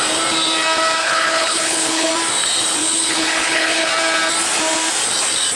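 DeWalt compact trim router in a plunge base running at full speed with a steady high whine as it routes a dado, guided along the slots of the dado jig. It starts suddenly just before this and stops suddenly near the end.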